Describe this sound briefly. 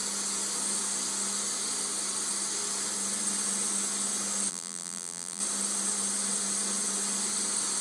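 Electric bench polishing motor running steadily, its white buffing wheel spinning while a piece of amber is pressed against it for polishing. It is a constant hum with a hiss over it.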